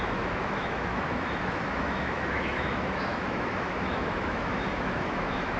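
Steady rush of flowing stream water, with faint high chirps from a small bird repeating about every two-thirds of a second.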